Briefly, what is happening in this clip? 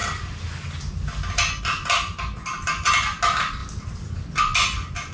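Irregular small metal clicks and scrapes of hand work inside a 4G63 engine block: a gloved hand fitting a balance shaft bearing into its bore by hand before it is driven in.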